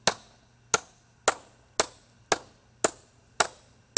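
Small sledgehammer striking a screwdriver's handle, eight sharp blows about two a second, driving the screwdriver blade through the lid of a sealed metal ammo tin to cut it open.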